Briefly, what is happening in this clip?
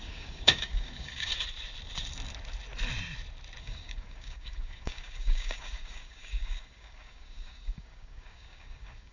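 Rustling, scraping and knocking as roofing materials and tools are handled in a pickup truck bed, with a steady low rumble underneath.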